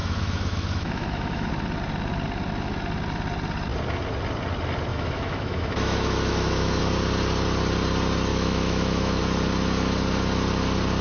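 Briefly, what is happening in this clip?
Gasoline engine of a portable sawmill running steadily at working speed. Its sound changes abruptly several times.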